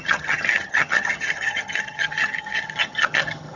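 Battery terminal-cleaning brush twisted inside a lead battery cable clamp, making quick, irregular scraping strokes of wire bristles on metal, scouring the corrosion off until the contact is shiny.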